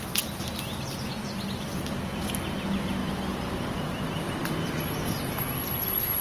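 Outdoor background noise with a low rumble that grows louder over the last few seconds, and a few faint clicks.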